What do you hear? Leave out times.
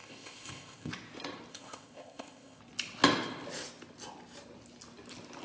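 Eating crab by hand over a plate of rice: crab shell crunching and scattered clicks and taps against the plate.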